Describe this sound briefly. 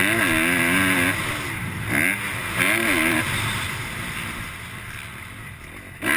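Motocross bike engine at racing pace, heard from the rider's helmet camera.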